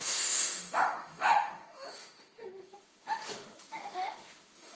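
A SodaStream soda maker gives one short hiss of carbonating gas near the start, and a pug barks several times at it.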